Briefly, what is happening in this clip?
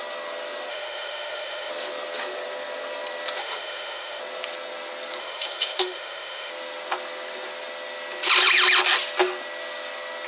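Wooden boards being handled and shifted against the workbench.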